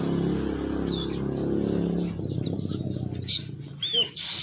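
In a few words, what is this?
sea eagle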